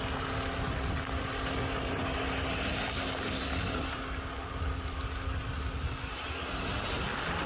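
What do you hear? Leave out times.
Jeep Grand Cherokee SUV revving in repeated bursts as it ploughs through mud, the engine pitch climbing and falling back with each burst.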